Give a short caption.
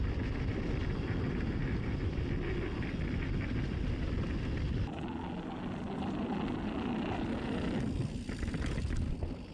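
Mountain bike rolling fast down a dirt trail covered in fallen leaves: steady tyre noise over dirt and dry leaves mixed with wind on the microphone, and a few sharp clicks and rattles from the bike over bumps.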